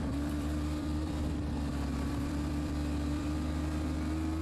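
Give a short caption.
Snowmobile engine running under way at high, steady revs.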